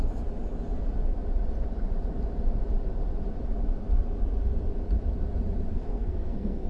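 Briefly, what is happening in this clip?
Steady cab-interior drone of a Ford F-450 dually pickup's diesel engine and tyres rolling along a ranch road, with a deep continuous rumble.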